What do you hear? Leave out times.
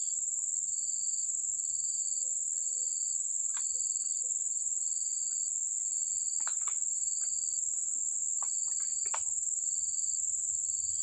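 Insects chorusing.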